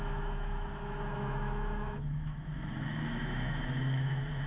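Gyrocopter engine running steadily at the start of a takeoff, a loud drone whose tone shifts about two seconds in.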